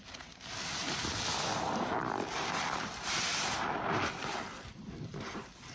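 Sponges squeezed and wrung by gloved hands in a sink full of thick dish-soap foam: wet squelching of suds, with the loudest squishes a little under two and a half and about four seconds in.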